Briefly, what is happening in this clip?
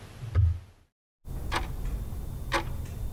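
Soundtrack of deep, irregular thuds.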